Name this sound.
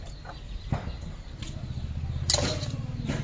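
chicken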